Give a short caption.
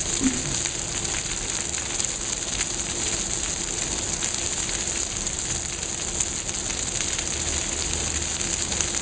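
Heavy monsoon downpour: a steady, unbroken hiss of rain falling on a swimming pool, paving and roofs.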